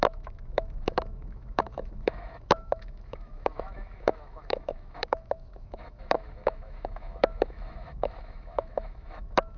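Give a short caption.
A car's suspension and cabin knocking and rattling over a potholed road.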